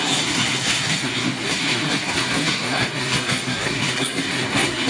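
Small dragon-fronted kiddie roller coaster train running along its steel track close by, its wheels clattering on the rails.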